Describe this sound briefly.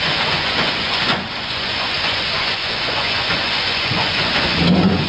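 Rocks clattering and scraping in the tipped steel bed of a Mitsubishi Colt dump truck over a steady rushing noise.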